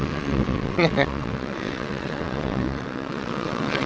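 Wind buffeting the microphone over the low, steady running of a Vespa GTS300 scooter's single-cylinder engine and road noise while it is ridden.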